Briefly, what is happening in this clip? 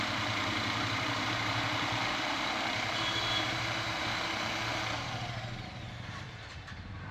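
Electric jigsaw sawing through plywood along a curved line, a steady buzzing cut with a rapid stroke rhythm.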